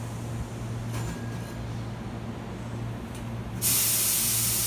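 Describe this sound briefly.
Hankyu electric train standing at the platform, humming steadily, with a few clicks.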